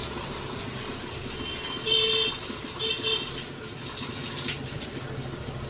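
Water running from a kitchen tap into a sink while hands wash under it. Two short beeps break in about two and three seconds in, louder than the water.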